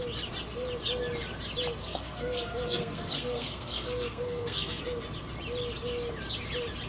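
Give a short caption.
Songbirds chirping rapidly.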